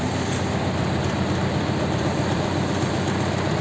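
Mitsubishi MT-21D mini tractor's four-cylinder diesel running steadily, driving its rear rotary tiller. The tiller turns smoothly, without knocks or jerks.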